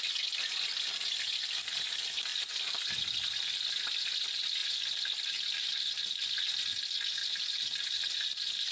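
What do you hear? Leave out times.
Small sea fish frying in hot oil in an aluminium pan: a steady, hissing sizzle throughout.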